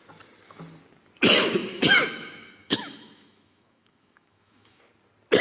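A man coughing hard into a speech microphone: three coughs in quick succession, then another near the end, each echoing in a large, silent hall.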